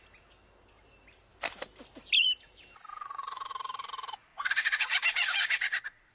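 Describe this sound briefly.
Lyrebird calling and mimicking.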